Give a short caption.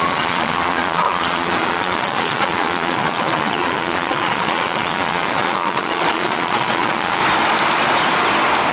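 Shallow river water running steadily over rocks, with three short, soft calls from Canada geese spread through it.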